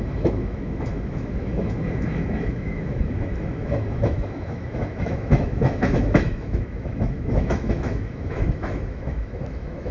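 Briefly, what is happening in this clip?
Passenger coach wheels running fast on the rails, heard through an open coach doorway: a steady rumble with sharp clickety-clack over the track.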